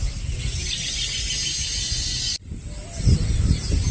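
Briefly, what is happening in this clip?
Outdoor riverside ambience.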